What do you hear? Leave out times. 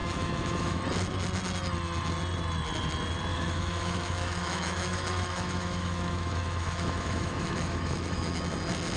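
DJI quadcopter's motors and propellers buzzing, picked up close by a keychain camera mounted on the drone as it lifts off and climbs; the pitch wavers down and back up a couple of times as the throttle changes.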